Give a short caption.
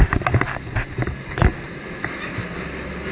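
Small amusement-park kiddie train clattering along its track.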